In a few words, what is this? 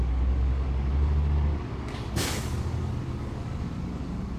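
engine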